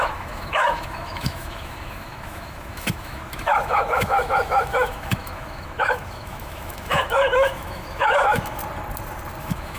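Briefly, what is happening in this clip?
A dog barking and yipping in short bouts of sharp calls.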